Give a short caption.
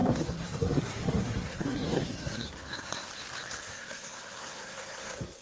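Wind buffeting the microphone of a fast-moving camera.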